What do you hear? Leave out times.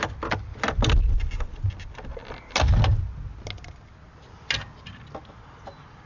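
Hard plastic clicking, snapping and creaking as a headlight trim piece is pried off its clips, with a few loud dull thumps from handling the plastic headlight housing.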